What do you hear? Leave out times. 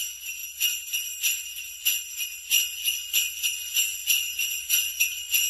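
Sleigh bells jingling in a steady, rapid rhythm that never lets up.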